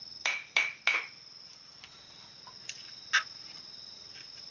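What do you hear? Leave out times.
Hammer striking a steel chisel cut into a thick wooden slab.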